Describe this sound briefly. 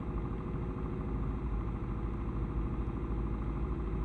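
Steady drone of a light single-engine propeller plane's piston engine, heard inside the cabin with wind noise, throttled back to about 1700 rpm for the landing approach.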